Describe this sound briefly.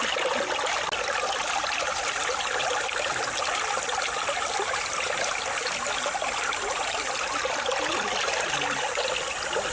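A shallow stream trickling and flowing steadily, an even rush of water.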